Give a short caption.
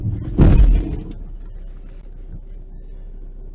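A car's low driving rumble.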